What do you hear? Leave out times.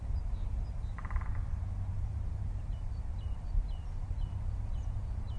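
Outdoor savanna ambience.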